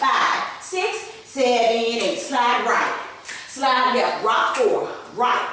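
Speech only: a woman's voice calling out dance counts and step cues.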